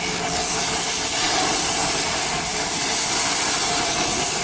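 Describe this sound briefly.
Dirt modified race cars running at speed on a dirt oval, a loud continuous wash of engine noise.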